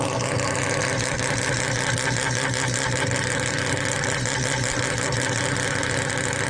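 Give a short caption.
Mazda 13B peripheral-port rotary engine running at low road speed, a fast, choppy pulsing exhaust note. The engine note shifts several times as the throttle and revs change.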